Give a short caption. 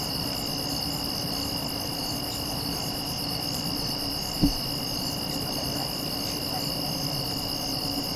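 Steady chorus of crickets and other insects trilling.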